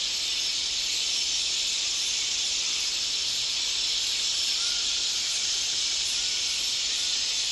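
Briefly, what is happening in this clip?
A steady, even hiss with no change in loudness.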